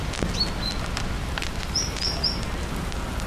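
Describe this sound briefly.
Small birds chirping, a few short runs of two or three quick high notes, over a steady low background noise. Scattered sharp clicks and pops throughout, two of them louder than the rest.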